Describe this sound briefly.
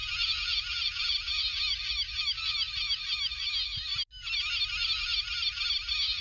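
A dense flock of gulls calling without pause, many short harsh calls overlapping.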